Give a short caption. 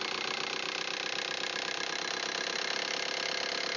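Delphi DP200 rotary diesel injection pump running on a Hartridge 700 test bench.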